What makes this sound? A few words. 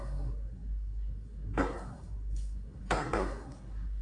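writing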